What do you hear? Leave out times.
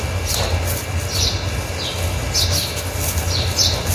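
Small birds chirping again and again, each call short and falling in pitch, over a steady low hum, with a couple of soft clicks.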